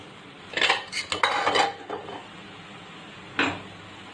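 A spoon clattering against dishes: a quick run of clinks and scrapes about a second in, then a single clink near the end.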